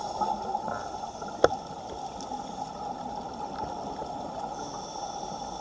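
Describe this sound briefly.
Underwater recording from a diver in a strong current: a steady rush of water flowing past.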